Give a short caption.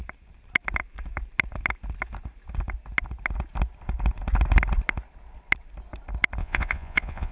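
Mountain bike descending a rough dirt singletrack, heard close from the ride: rapid, irregular rattling and knocking of the bike over the ground above a steady low rumble.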